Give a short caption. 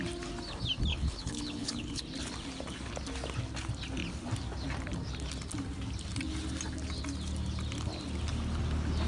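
Chickens clucking in low held notes.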